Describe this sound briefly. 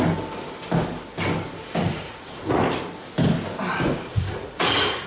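A series of irregular knocks and bumps, about nine in all, from decorating gear being handled while a paste roller is fetched.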